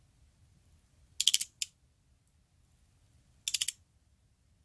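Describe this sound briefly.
Electromechanical flip-segment seven-segment display clicking as its coil-driven segments flip over.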